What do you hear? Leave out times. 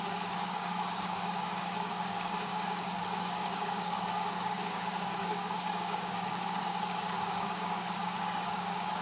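Small metal lathe switched on and running steadily with a motor hum and whine while taking a turning cut on a metal shaft held in a collet chuck.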